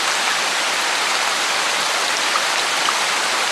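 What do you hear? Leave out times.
Steady rain falling: an even hiss with fine patter of drops, unchanging throughout.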